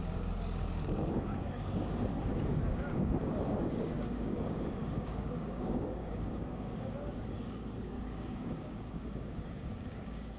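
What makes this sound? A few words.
voices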